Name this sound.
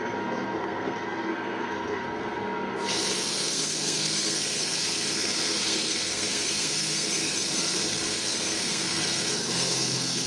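lathe sanding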